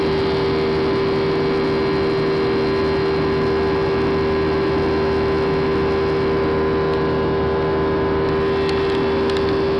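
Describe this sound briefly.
Jet airliner engine noise heard inside the cabin during the climb after takeoff: a loud, unbroken drone with one strong steady hum and fainter steady tones above it.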